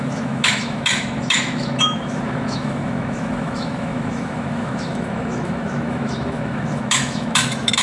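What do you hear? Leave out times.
Hammer striking metal.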